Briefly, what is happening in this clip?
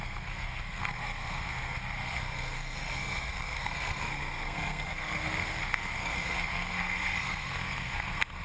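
Heavy wind rush and tyre and road noise on a front-bumper-mounted camera of a Subaru WRX STi at track speed. The turbocharged flat-four engine is faintly heard beneath.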